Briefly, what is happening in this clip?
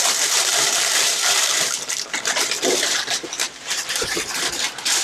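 Plastic cover crinkling and rustling loudly as it is cut and pulled off a plastic drawer cabinet, on and off with short pauses.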